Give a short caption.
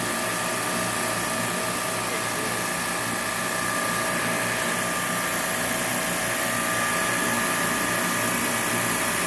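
Steady mechanical hum of a supermarket refrigeration compressor rack running, with several steady tones held over an even machine noise.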